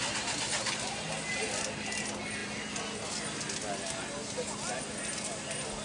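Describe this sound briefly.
Background talk of people around the cars.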